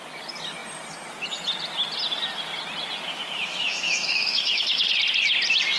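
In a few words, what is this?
songbird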